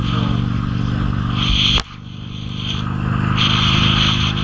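Motorcycle engine running steadily at cruising speed, with wind rushing past. A sharp click about halfway through, after which the sound drops away and builds back up.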